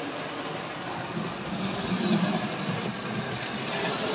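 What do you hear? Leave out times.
Tri-ang OO-gauge model saddle tank locomotive running steadily along its track, hauling two loaded coal wagons.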